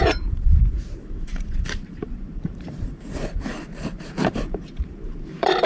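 Scattered light clicks and short scrapes of ingredients and utensils being handled at a small cooking setup, with one louder scrape just before the end.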